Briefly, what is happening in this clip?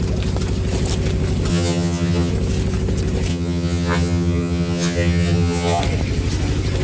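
Ponies being led on a paved lane, their hooves clopping.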